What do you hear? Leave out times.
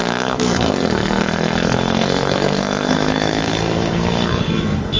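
Road traffic heard from a moving vehicle: a steady engine hum.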